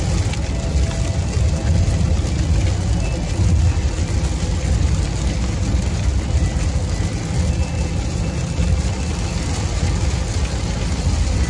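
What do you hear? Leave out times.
Car driving on a rain-soaked highway, heard from inside the cabin: steady road and tyre noise, strongest low down, with rain on the car.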